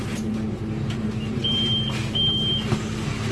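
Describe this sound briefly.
Inside a Solaris Urbino 8.9LE city bus standing still with its diesel engine idling.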